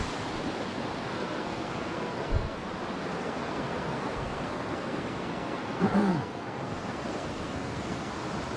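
Steady rush of a mountain creek's flowing water. A short thump about two seconds in and a brief pitched sound about five and a half seconds in.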